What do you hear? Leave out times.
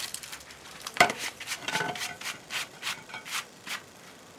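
Old terracotta roof tiles and scrap wood knocking and scraping together as they are pulled from a pile by gloved hands.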